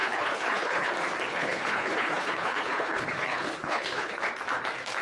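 Audience applauding: a dense, steady clatter of many people's hand claps that thins slightly near the end.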